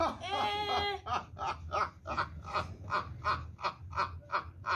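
A man laughing hard: a high, gliding whoop about a second long, then a long run of rhythmic 'ha' bursts, about four a second.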